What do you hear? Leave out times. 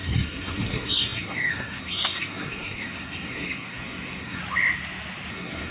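Birds chirping and calling in short high notes, over low knocks and thumps as a wet cast net is hauled in against a wooden dugout canoe.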